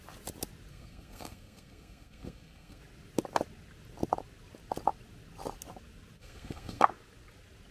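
Stones being picked up and set down on a rocky stream bank: a scattered series of knocks and scrapes, the loudest a sharp knock about three-quarters of the way through.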